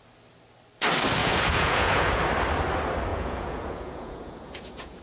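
A .270 rifle shot setting off two pounds of Southern Thunder tannerite packed in a watermelon. It is heard as one sudden, very loud blast about half a second in, then a long rumble that fades away over about four seconds.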